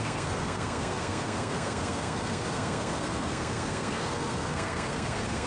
Lough gur, Co. Limerick, Ireland - Carraig Aille forts ring forts
Two ring forts dating to the 8th-11th Centuries. Dwellings have been found both within and out of the ring forts, and Bronze Age, Iron Age, and Stone Age tools were also discovered, along with jewelry and bone implements.
Today, this was the first place we found that was dominated by the natural soundscape.
Munster, Republic of Ireland, 18 July 2013, 13:30